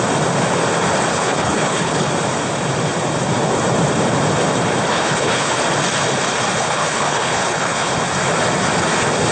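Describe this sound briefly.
Ocean surf breaking and washing over flat shoreline rocks: a continuous rushing roar of churning foam that swells and eases slowly as each wave comes in.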